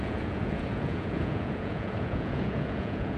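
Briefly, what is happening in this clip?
Bus engine and tyre noise heard from inside the driver's cab while driving on a toll road.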